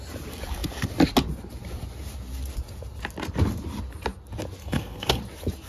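Puppy potty pads being handled and laid into a plastic drawer bin: a string of short scattered rustles, clicks and light knocks.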